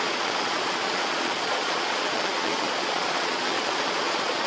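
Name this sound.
stream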